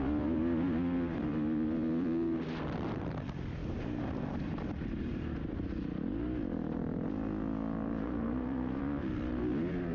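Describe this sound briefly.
KTM 250 SX-F single-cylinder four-stroke motocross bike engine being ridden hard, its revs rising and falling with the throttle.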